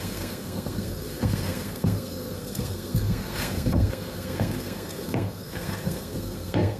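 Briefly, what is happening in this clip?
Hands mixing and pressing crumbly dough in a plastic bowl.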